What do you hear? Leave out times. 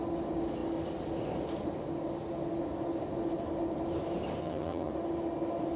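Cabin sound of a 2014 NovaBus LFS hybrid bus under way: a steady whine from its Allison EP40 hybrid drive over the Cummins ISL9 diesel's rumble, the pitch slowly falling and rising again as the bus changes speed.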